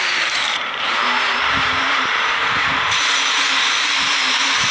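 Handheld power tool running and grinding down an elephant's toenails: a steady motor whine under a gritty hiss. The hiss drops briefly about a second in and gets louder again about three seconds in, as the tool is pressed against the nail.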